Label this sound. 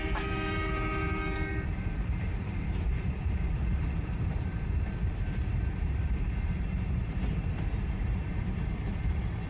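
train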